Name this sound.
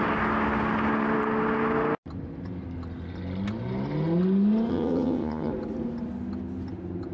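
sports car exhaust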